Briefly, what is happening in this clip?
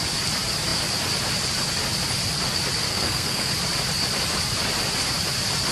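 Steady high-pitched drone of insects over a constant background hiss, with a few faint ticks.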